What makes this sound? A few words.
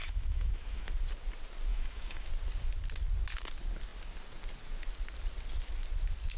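sticks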